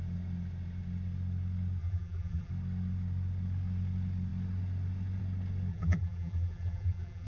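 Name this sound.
aircraft engine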